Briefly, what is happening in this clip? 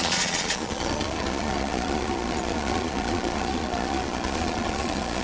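Forklift engine running steadily.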